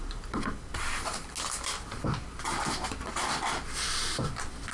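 Trading cards and sealed card packs being handled on a table: faint rustling with scattered light clicks.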